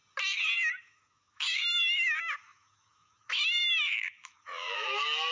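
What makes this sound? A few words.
animals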